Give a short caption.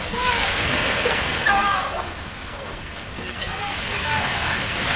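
Several people shouting and calling out in short, wordless cries, over the steady wash of small waves breaking on the shore.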